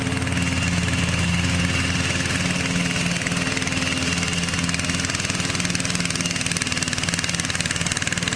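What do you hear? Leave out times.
Rebuilt Briggs & Stratton 17.5 HP engine of a riding lawn tractor running steadily while the tractor mows grass, with its carburetor problems now sorted.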